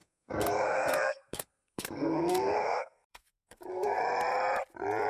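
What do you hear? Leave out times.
A gruff creature voice.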